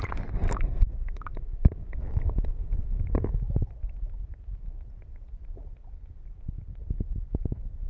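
Water splashing and sloshing at the surface while a Murray cod is held in the river. About a second in, the sound suddenly becomes muffled as the microphone goes underwater: a low rumble with scattered knocks from hands and fish moving in the water.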